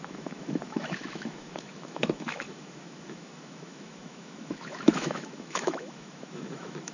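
Oars of a small inflatable pontoon boat working in the water: a few short splashy strokes and knocks, the loudest about five seconds in.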